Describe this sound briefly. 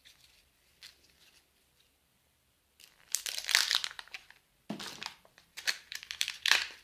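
Kinder Joy egg's wrapper being peeled and torn open by hand, crinkling in bursts.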